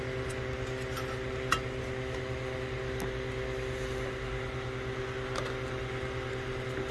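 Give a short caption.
A steady machine hum with several held tones, from a motor running somewhere in the shop. Over it come a few sharp metal clicks of pliers working spring hose clamps on the engine's hoses.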